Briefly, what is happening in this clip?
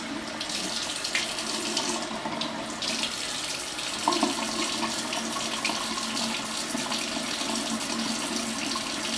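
Bathroom sink faucet running steadily, its stream splashing into the basin.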